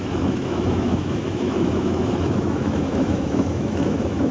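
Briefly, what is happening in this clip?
Airboat running at speed across a frozen lake, a loud steady rush of propeller and hull noise mixed with the hull crunching and breaking through thin ice.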